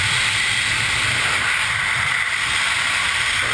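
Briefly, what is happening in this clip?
Freefall wind rushing hard over a helmet-mounted action camera's microphone, a loud steady roar of air during an angle-flying skydive.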